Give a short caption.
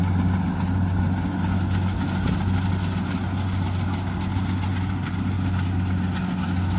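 Kubota rice combine harvester running steadily under load as it cuts the crop, a constant low diesel engine drone with the machine's threshing clatter, growing a little louder as it comes closer.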